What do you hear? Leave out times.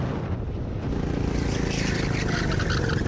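Go-kart engine heard from on board, running hard with its pitch rising and falling through the laps.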